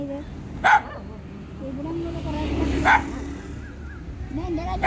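A dog barking three times, about two seconds apart, with people talking quietly in between.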